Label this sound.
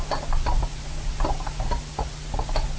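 plastic parts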